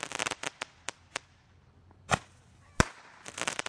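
A small consumer multi-shot aerial firework firing its shots: sharp bangs and quick runs of crackling. A rapid cluster of cracks comes at the start and another near the end, with a few single louder bangs in between.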